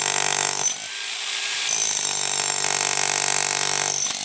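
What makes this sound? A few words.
jackhammer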